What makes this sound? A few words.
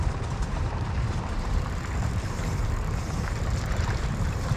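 outdoor ambience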